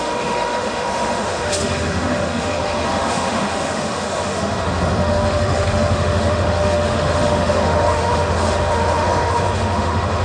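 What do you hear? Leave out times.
South Shore Freight diesel-electric locomotives running at low speed, a steady engine rumble with steady high-pitched wheel squeal on the curved track.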